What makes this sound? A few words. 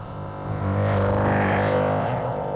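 car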